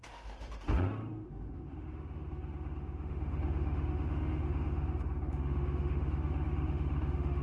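Car engine starting at the exhaust tailpipe: a sharp burst as it catches about a second in, then a steady idle with an even exhaust pulse that grows a little louder over the next few seconds.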